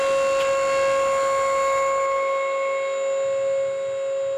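Electric hydraulic pump of a two-post vehicle lift running with a loud, steady whine.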